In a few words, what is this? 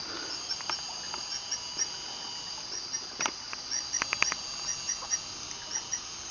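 insects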